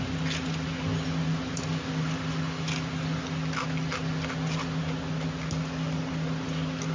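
Crisp fried cornmeal nacho chips clicking and crackling now and then as a hand lifts and shifts them on a plate, a few scattered sharp ticks over a steady low hum.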